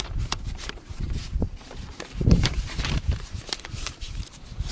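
Footsteps and handling noise close to the microphone: irregular sharp clicks and soft low thumps, loudest about two and a half seconds in.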